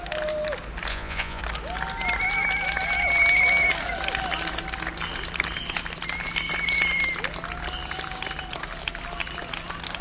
kottbusser damm, schönleinstr. - berlin marathon
28.09.2008 9:15
berlin marathon, km 16, kottbusser damm